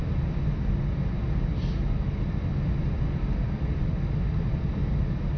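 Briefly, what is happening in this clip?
Airbus A320-family airliner cabin noise heard from a forward window seat: the engines and rushing air make a steady low rumble that holds constant, with a few faint clicks.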